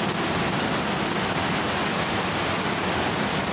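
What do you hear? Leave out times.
Steady rain falling without letup, an even hiss.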